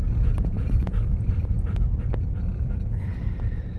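Low road and engine rumble inside a car's cabin as it drives slowly, with a few sharp clicks or taps in the first couple of seconds.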